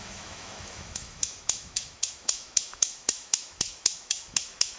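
A fast, even series of sharp clicks, about four a second, starting about a second in, over faint background noise.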